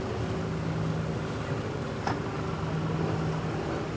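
A boat engine running steadily at low speed, with a single sharp click about halfway through.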